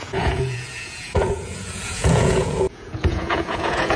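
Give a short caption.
Mountain bike tyres rolling and skidding through loose dirt on a trail corner, in a few short takes that change abruptly.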